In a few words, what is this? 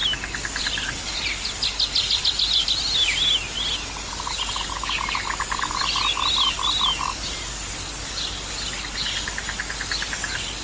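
frog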